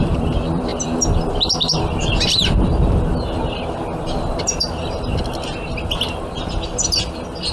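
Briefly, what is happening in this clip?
Small finches, European goldfinches among them, calling at a seed-baited trap cage: short, high chirps and twitters scattered irregularly, a few sharply louder, over a faint low steady hum.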